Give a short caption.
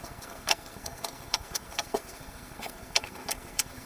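Irregular light clicks and taps of thin laser-cut wooden model-kit parts being handled and fitted on a cutting mat.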